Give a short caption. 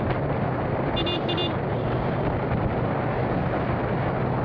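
Motorcycle riding along a road, a steady engine hum under heavy wind noise on the microphone.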